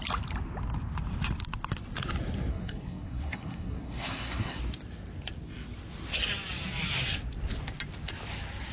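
Handling of a baitcasting rod and reel: scattered clicks and two short zipping bursts, about four and six and a half seconds in, as line is pulled off the reel, over a steady low rumble of wind on the microphone.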